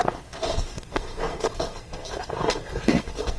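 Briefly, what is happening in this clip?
A blade cutting through the stiff, four-layer fabric spider of a PSI Platform 3 18-inch subwoofer: faint, irregular scratching and crunching with small clicks and knocks against the speaker's basket.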